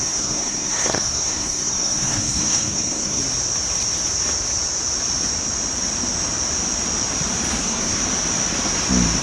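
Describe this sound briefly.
Steady high-pitched drone of insects in the forest, unbroken throughout, with a couple of faint brief knocks.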